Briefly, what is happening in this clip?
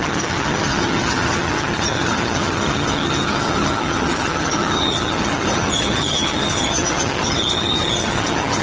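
Freight train of tank cars rolling past: a steady rumble and clatter of steel wheels on the rails.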